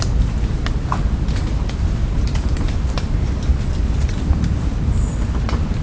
Kloster Insel, Rheinau, Schweiz - fogdrops Rheinau O+A
Bruce Odland and I (O+A)
researched the auditory qualities around Rheinau over more than a year. The resulting material served as the starting point and source material for our Rheinau Hearing View project and became part of the Rheinau Hearing View library.
Bezirk Andelfingen, Zürich, Schweiz/Suisse/Svizzera/Svizra, 20 October 2012, ~11:00